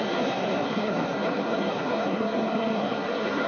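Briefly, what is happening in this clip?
A rail vehicle running with a steady rumble and high wheel squeals.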